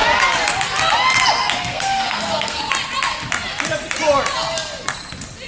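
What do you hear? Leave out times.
Basketball game sounds in a large gym.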